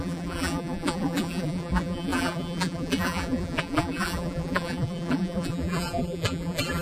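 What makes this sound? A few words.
masher on griddle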